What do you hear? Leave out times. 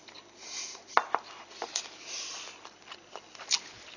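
Close eating sounds: chewing a mouthful of rice and beef, with several sharp clicks of chopsticks against a ceramic rice bowl.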